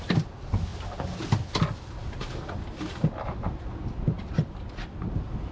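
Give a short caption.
Irregular hollow knocks and thumps on a fiberglass boat deck as a large red drum is held down, its body and tail hitting the deck. A steady low rumble runs underneath.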